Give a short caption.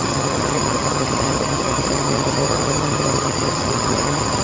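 Blown-film extrusion line running.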